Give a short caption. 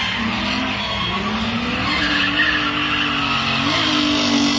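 Drift car's engine revving up and down at high revs as it slides through the corners.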